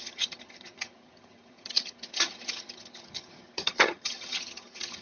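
Irregular clicking and rattling of a spool of pearl bead trim being handled, the strung beads and plastic spool tapping and clattering. There is a short pause about a second in and a louder knock about four seconds in.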